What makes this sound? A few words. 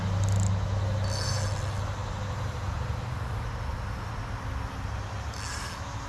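vehicle engine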